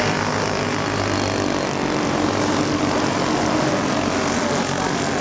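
Several racing go-kart engines running flat out on a dirt oval, a steady high buzz with pitch lines that shift as the karts pass. Loudest in the first second, while the karts are close.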